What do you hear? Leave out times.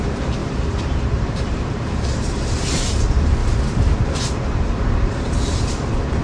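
Pressure washer engine running steadily with a low rumble, with short hissing surges of the spray now and then.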